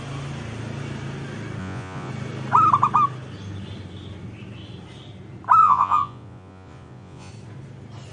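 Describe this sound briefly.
Zebra dove (perkutut) cooing.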